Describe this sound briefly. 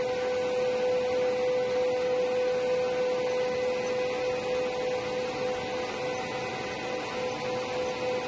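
Four-side planer moulder running and planing wood: a steady high-pitched hum over an even rushing noise.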